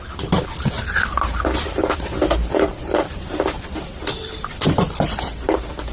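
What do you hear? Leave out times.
Close-up crunching and chewing of baked clay.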